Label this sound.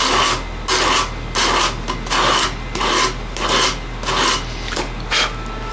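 metal file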